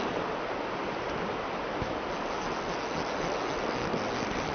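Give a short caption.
Steady rush of river water.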